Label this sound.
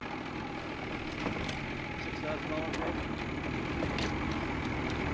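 outboard motor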